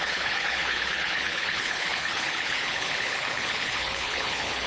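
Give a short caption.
Homemade band sawmill running steadily as its blade saws lengthwise through a large block of dry, hard timber: an even cutting noise with a steady high whine over it.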